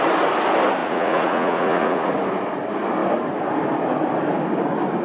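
Formation of Red Arrows BAE Hawk T1 jets passing overhead: a steady jet engine rush with no distinct tone, easing a little near the end.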